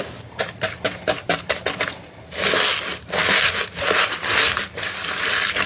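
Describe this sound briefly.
Slime being worked by hand in three clips. First a soft white slime is squeezed and pulled apart in irregular squishy strokes.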